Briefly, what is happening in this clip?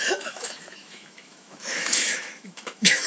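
Young men's voices making laughing, breathy vocal noises.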